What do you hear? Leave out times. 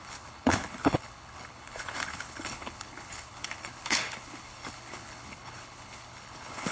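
Soil and potato plants being tipped from a plastic tote into a plastic tub, heard as rustling, pouring soil.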